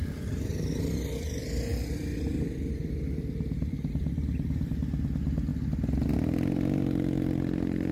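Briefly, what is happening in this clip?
A stream of motorcycles riding past one after another, engine notes rising and falling as each bike accelerates by and away.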